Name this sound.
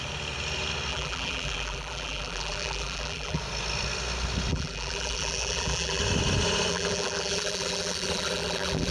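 tractor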